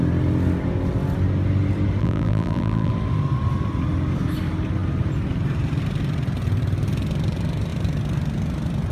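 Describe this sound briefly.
Steady low rumble of motor vehicle engines.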